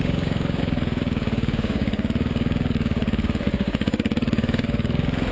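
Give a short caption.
Off-road dirt bike engine running as it is ridden over rough single track, its revs rising and falling again and again as the throttle is worked.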